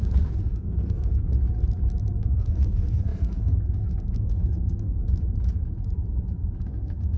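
Low, steady road and tyre rumble inside the cabin of a Tesla Model 3 Performance as the electric car drives along a street.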